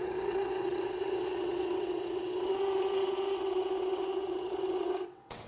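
Wood lathe running with a skew chisel shaving along a spinning wooden handle: a steady cutting hiss over a steady hum. It cuts off abruptly a little after five seconds.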